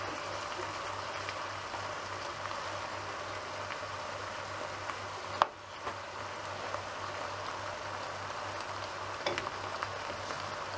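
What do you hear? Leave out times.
Chopped vegetables and chunks of veal sizzling steadily in a frying pan while a wooden spoon pushes the meat around.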